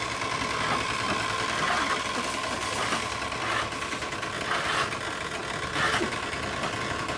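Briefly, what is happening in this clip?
A large bamboo water wheel turns in a river with a steady rattling and splashing of water.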